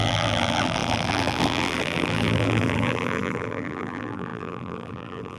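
A small tractor drives past, its engine and road noise growing louder to a peak about halfway through and then fading away.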